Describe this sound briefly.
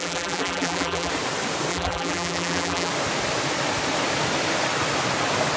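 Waterfall pouring onto rocks and into a shallow pool, a steady rush of falling water.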